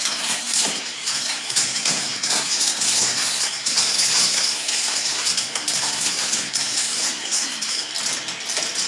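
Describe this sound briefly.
Large K'nex ball machine running: a continuous clatter of many plastic balls rolling and knocking along the plastic tracks, with dense ticking from the motor-driven lifts, and an occasional sharper click standing out.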